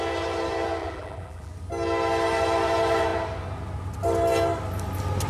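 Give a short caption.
Freight train's diesel locomotive air horn sounding for a grade crossing: two long blasts, two short ones.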